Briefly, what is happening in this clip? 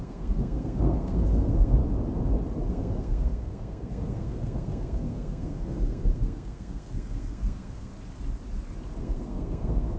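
Heavy rain falling steadily, with thunder rolling in long waves of rumble.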